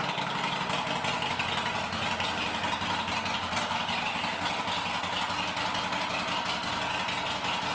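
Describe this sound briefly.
Harley-Davidson Forty-Eight's 1200 cc air-cooled V-twin idling steadily.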